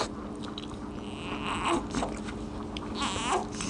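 Chewing and mouth sounds of people eating rice and fried fish by hand, with a newborn baby giving two short, high-pitched whimpers, over a steady low hum.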